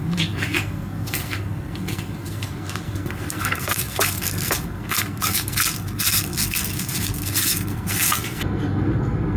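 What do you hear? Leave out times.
Kitchen sounds: scattered light clicks and knocks.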